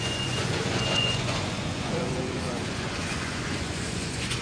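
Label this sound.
reversing alarm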